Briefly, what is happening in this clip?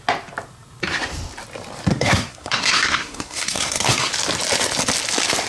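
Packaging of a Funko Mystery Minis blind box being handled and opened: a few light clicks.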